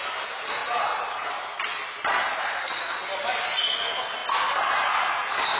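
A handball rally: a rubber handball struck by hand and slapping off the court's wall and floor, several sharp hits that ring in the hollow court, the loudest about four seconds in.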